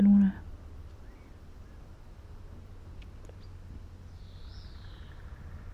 quarry, Marušići, Croatia - void voices - stony chambers of exploitation - poems